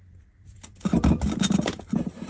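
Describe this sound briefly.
Handling noise on a steel workbench: small parts and objects being picked up, slid and knocked down in several separate bursts of scraping and clatter.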